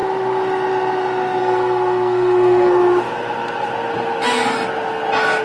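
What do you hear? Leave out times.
Interior running sound of an E233-series electric train motor car.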